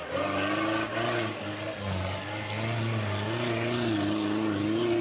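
Off-road 4x4's engine revving under load on a steep hill climb, its pitch repeatedly rising and dipping.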